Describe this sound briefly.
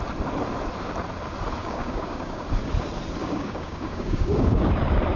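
Wind rushing over the microphone of a skier's camera.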